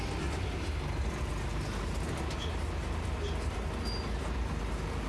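Volvo B10BLE single-deck bus's rear-mounted six-cylinder diesel engine running under way, heard from inside the passenger saloon as a steady low rumble mixed with road noise.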